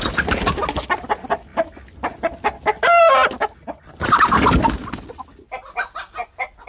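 Chicken clucking in short bursts, with one longer, loud squawking call about three seconds in. Near the end it turns to quicker, softer clucks.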